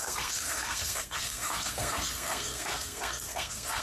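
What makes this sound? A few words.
sand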